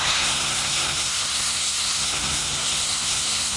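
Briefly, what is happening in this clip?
Ground fountain firework spraying sparks.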